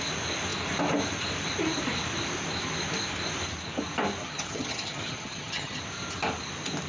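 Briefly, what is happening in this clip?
Insects chirping in a steady, evenly pulsing high trill over a low hiss, with a few light knocks and taps.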